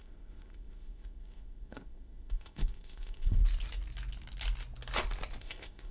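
Foil wrapper of a 2019 Topps WWE Undisputed card pack being torn open by hand, crinkling and tearing. A few light handling clicks come first, then the crackle is loudest between about two and five seconds in.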